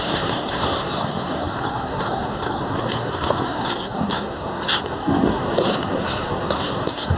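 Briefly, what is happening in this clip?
Steady rustling with scattered crackling clicks: footsteps through grass and woodchip mulch while a small basket is carried.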